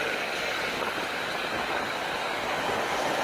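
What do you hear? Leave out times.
Traffic passing close to a moving bicycle, over a steady rush of wind on the microphone. Each passing vehicle comes and goes as a swell of tyre and engine noise.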